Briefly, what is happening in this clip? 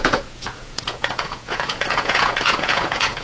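Hard 3D-printed plastic siren parts being handled and fitted together: a run of clicks, rattles and light knocks.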